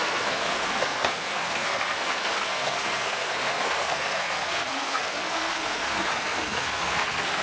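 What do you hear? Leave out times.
Hailstorm: a steady, dense hiss of hailstones falling and striking the ground and roofs.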